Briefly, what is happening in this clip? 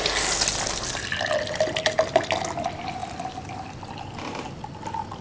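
An egg frying in hot oil in a wok: a dense, crackling sizzle with the scrape of a metal spatula.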